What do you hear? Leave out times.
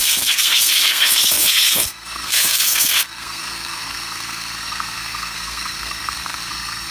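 Compressed-air blow gun blasting air through a small black plastic engine part to clean it out.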